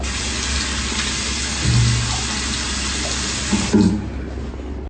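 Water running from a bathroom sink tap into the basin: it is turned on just after the start and shut off about four seconds in, with a short knock as it stops.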